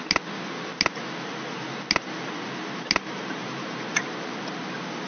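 Computer clicks: four sharp clicks about a second apart and a faint fifth near the end, each a quick double like a press and release.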